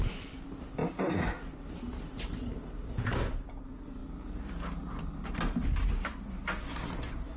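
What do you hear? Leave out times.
Doors opening and closing: a series of knocks and clunks.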